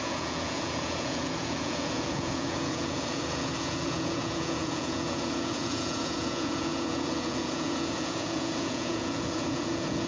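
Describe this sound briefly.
CLAAS self-propelled forage harvester at work chopping standing maize, its engine and cutter running in a steady drone, with a tractor pulling a forage trailer alongside.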